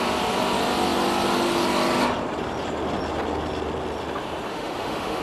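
A motor running with a steady hum, which cuts off about two seconds in, leaving a quieter steady rumble.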